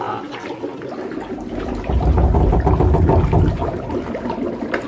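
Water sloshing and trickling in a bathtub around a plastic toy pirate ship as it is handled, with a louder low rumble from about two to four seconds in.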